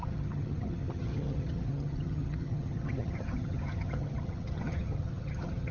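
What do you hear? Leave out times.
A hooked brown trout splashing at the surface of a stream in scattered bursts.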